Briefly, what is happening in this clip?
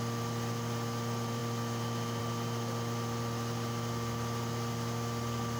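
Thermoforming (vacuum forming) machine running.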